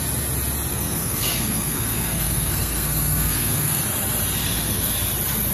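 CNC laser cutter cutting mild steel sheet: a steady hiss of assist gas and cutting, over a low machine hum.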